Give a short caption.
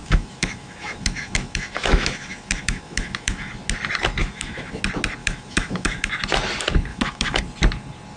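Stylus tip tapping and scratching on a tablet screen while handwriting, a faint, irregular run of quick clicks with short scratchy strokes between them.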